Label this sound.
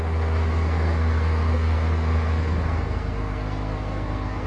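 crane engine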